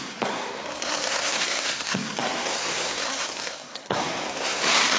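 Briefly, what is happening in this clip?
Aerial fireworks firing shot after shot.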